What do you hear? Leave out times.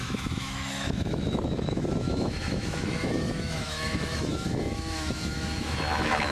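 Electric 700-size RC helicopter (Assault 700 DFC, Align motor) spooling up and flying.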